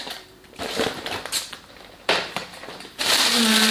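Clear plastic tote bag crinkling and rustling as it is handled and folded, in irregular crackles with a sharp burst about two seconds in and a longer, louder rustle near the end.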